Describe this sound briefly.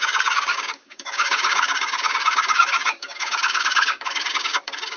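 Flat metal file rasping over a wooden filler strip set into a guitar neck, trimming it flush with repeated strokes. The rasping is near-continuous, broken by a dozen short pauses between strokes.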